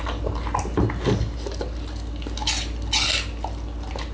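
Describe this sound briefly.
Golden retriever eating apple pieces from a ceramic bowl: many quick crunching chews and the bowl clicking and knocking as it is licked and nudged.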